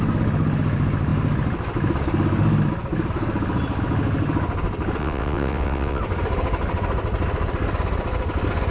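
Motorcycle engine running at low speed, heard from the rider's seat as a steady, rapid low pulsing.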